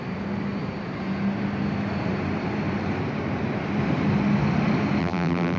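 Diesel bus engines running with a steady low hum and road noise. The sound grows louder about three and a half seconds in as a bus drives close past.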